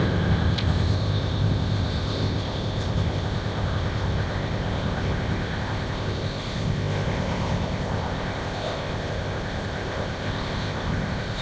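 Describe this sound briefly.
CSX mixed freight train's boxcars and tank car rolling past, a steady rumble of wheels on the rails.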